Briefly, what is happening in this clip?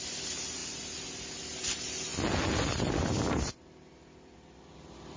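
Air-powered texture hopper spray gun spraying textured paint onto a wall.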